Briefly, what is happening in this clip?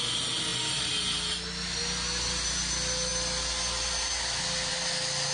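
A small motor running with a steady whine over a loud hiss.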